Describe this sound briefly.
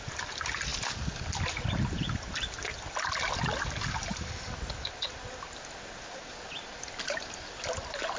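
Shallow muddy water splashing and trickling as hands grope and scoop through it, in short bursts with quieter stretches between.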